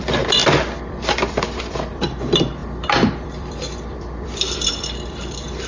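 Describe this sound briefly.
Intermittent clinks, knocks and rustles of dishes and kitchen items being handled.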